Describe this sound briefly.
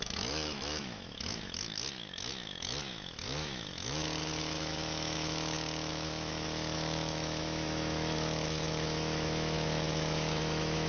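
Two-stroke petrol hedge trimmer starting with a few uneven revs.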